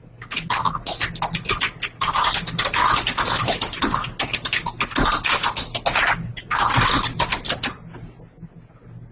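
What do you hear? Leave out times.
Typing on a computer keyboard in quick bursts of keystrokes with short pauses between them.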